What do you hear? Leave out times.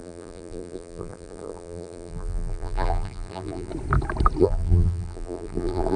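Water sloshing and gurgling as heard by an underwater camera: a muffled low rumble that swells and fades, with bubbling and scattered small clicks.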